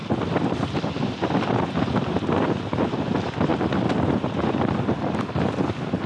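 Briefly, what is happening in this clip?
Wind buffeting the microphone in uneven gusts.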